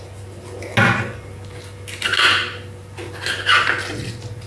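A knife sawing through the crust of a freshly baked loaf of khobz dar in a metal baking tray, giving three short crunchy scrapes.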